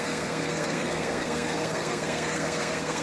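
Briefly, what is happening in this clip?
Small motorboat under way: the engine runs with a steady hum while water rushes and splashes along the hull.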